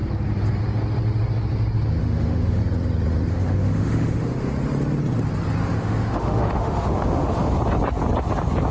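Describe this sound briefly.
Car on the move.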